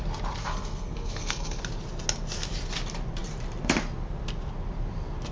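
Cardstock being handled on a desk: faint rustles and small taps as a die-cut paper panel is positioned and pressed onto a card base with glue dots, with one sharper tap about four seconds in.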